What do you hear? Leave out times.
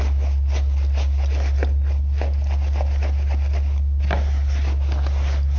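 A wheel brush scrubbing a soapy wheel rim in quick, irregular strokes, over a steady low hum.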